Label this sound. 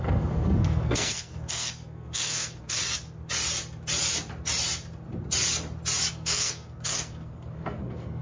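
spray gun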